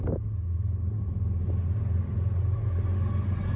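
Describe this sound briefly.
BNSF diesel freight locomotives approaching at speed, a deep steady engine and rail rumble that grows louder as the train draws near.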